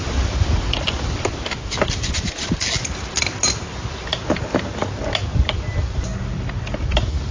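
Metal hand tools clinking and clicking: a socket ratchet and extension are handled and set down on concrete, with a quick run of clicks one and a half to two and a half seconds in and a sharper knock shortly after.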